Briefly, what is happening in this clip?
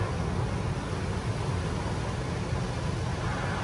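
Automatic car wash heard from inside the car: water jets spraying and sheeting over the windshield and body, over a steady low rumble.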